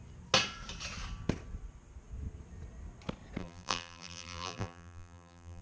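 A stunt scooter slams onto a metal grind rail and scrapes along it, twice, about three seconds apart, each a sharp metallic clank followed by about a second of ringing grind. Lighter clacks of the scooter deck and wheels on concrete come in between.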